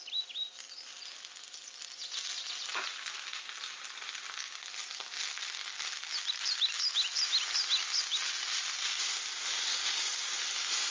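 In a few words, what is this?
frying food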